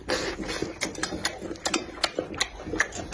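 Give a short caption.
Close-miked chewing and sucking on chicken feet, a dense run of wet clicks and crackles from skin and cartilage.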